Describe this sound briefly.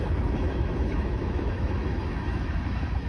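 Freight cars of a manifest train rolling past on the rails: a loud, steady rumble of steel wheels on track.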